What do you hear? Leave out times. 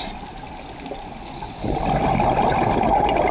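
Scuba diver breathing through a regulator underwater: a short hiss on each inhale.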